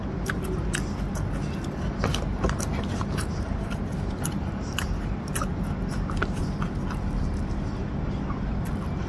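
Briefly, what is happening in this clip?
A person eating rice by hand close to the microphone: chewing with many short crunches and mouth clicks, irregular and scattered, over a steady low hum.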